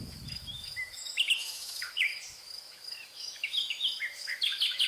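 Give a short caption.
Nightingales singing in phrases of rapid repeated notes over the steady high chirping of crickets. A brief low rumble comes in a few times.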